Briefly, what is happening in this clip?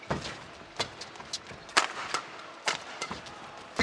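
Badminton rackets striking a shuttlecock in a fast rally, about half a dozen sharp hits spaced irregularly.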